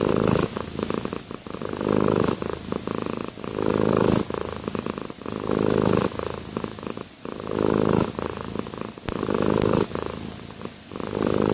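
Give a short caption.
Grey tabby cat purring right at the microphone.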